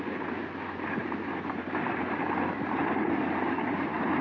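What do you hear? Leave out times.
Sustained film gunfire: many shots in quick succession through a continuous crackle, on an old 1930s soundtrack.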